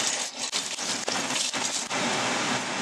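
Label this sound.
frying meat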